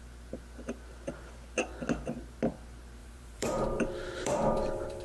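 A hammer strikes a pin punch to drive the rust-seized pin out of a roller chain's master link clamped in a vise. A few light ticks give way, about three seconds in, to sharper strikes with a metallic ring.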